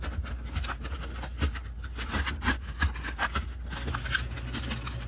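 A toaster's plastic and sheet-metal casing being handled and pulled apart: a run of small clicks, rattles and knocks, with one sharp snap about four seconds in, over a low steady hum.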